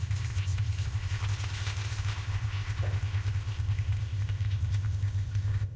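Hot oil sizzling and crackling in a small tadka pan as mustard seeds, green chillies and curry leaves fry, over a steady low hum. The sizzle cuts off suddenly about five and a half seconds in.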